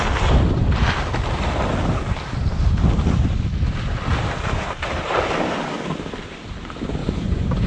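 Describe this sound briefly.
Wind rushing over the microphone during a fast run down packed snow, the rush swelling and easing with speed.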